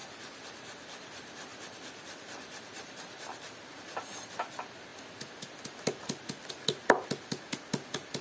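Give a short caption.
Knife chopping vegetables on a cutting board.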